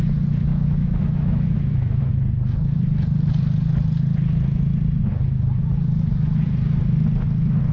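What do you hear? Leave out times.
Motorbike riding along a street: a steady engine hum with road noise and a constant low wind rumble on the microphone.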